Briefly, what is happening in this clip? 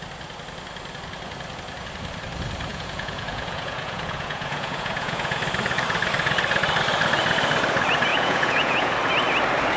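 Miniature live-steam locomotive hauling a short train of carriages.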